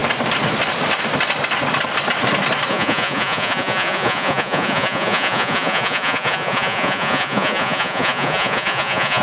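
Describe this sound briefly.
Wooden roller coaster train rolling onto and climbing the chain lift hill, with a steady rapid clatter of the lift chain and anti-rollback dogs.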